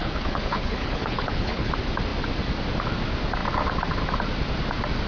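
Woodpecker pecking at dead wood while foraging: irregular light taps, a few a second, bunched more closely about three and a half seconds in.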